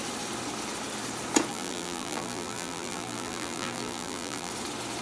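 Ground beef frying in a pot: a steady low sizzle, with one sharp click about one and a half seconds in.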